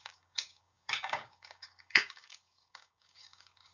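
Crinkling and crackling of a sweet packet being handled, in a few irregular bursts, the loudest about a second in and again just after two seconds.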